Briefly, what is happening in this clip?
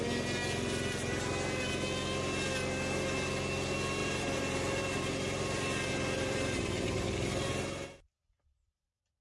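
Electric hand planer shaving a log, with the steady running of the portable gasoline generator that powers it underneath.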